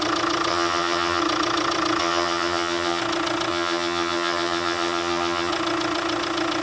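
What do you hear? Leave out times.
The 2015 LDV V80 van's 2.5-litre turbo-diesel engine idling steadily.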